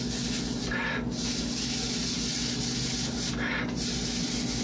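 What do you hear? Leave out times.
Air hissing steadily out of a thin hose blown across wet epoxy resin.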